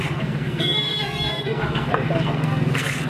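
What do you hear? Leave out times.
Voices of people talking amid outdoor street noise, with short scrapes and knocks throughout, consistent with metal shovels working sand.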